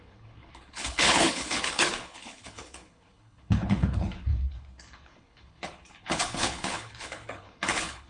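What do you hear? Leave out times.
Plastic wrap and foam protectors being pulled and torn off a bicycle frame: irregular bursts of crinkling and rustling, with a couple of dull knocks as the wrapped frame is handled.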